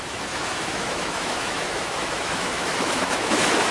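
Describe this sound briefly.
Ocean waves breaking on a beach.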